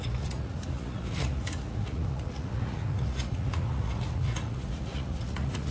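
Irregular light clicks and taps of a cable box shelf bracket's parts being handled and fitted together by hand, over a steady low hum.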